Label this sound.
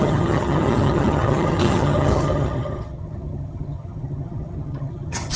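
diesel locomotive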